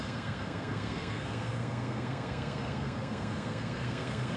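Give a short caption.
Steady mechanical drone of an Amtrak passenger train standing at the platform with its engines and onboard equipment running, a low hum with a couple of thin whining tones.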